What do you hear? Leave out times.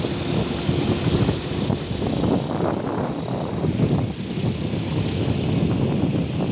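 Steady, rumbling road and wind noise of a moving vehicle, with no distinct events.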